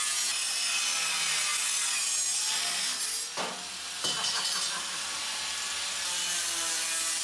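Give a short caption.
Electric angle grinder cutting through a slotted steel shelving upright: a steady, high-pitched grinding whose motor pitch sags under load and recovers.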